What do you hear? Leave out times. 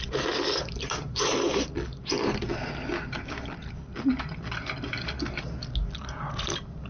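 Chewing and crunching of a cold spicy raw-seafood soup (mulhoe) with sea cucumber and noodles, with noodle slurps and sips of broth drunk straight from the bowl; short crackly bursts with pauses between.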